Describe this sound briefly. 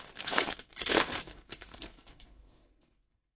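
Foil Pokémon booster pack wrapper being torn open and crinkled.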